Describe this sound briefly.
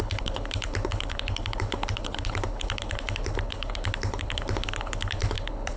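Continuous fast typing on a Think6.5 v2 gasket-mount mechanical keyboard with lubed, filmed Marshmallow switches on an FR4 plate with Poron plate foam, under CMK Modo 2 keycaps: a dense clatter of keystrokes with a few short pauses.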